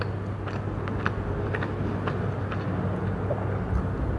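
Close-miked chewing of a cream-filled donut: irregular wet mouth clicks, roughly two a second, over a steady low hum.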